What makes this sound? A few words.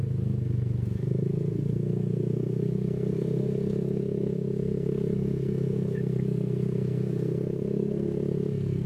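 motorcycle engine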